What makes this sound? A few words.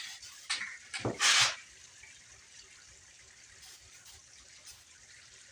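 spray paint can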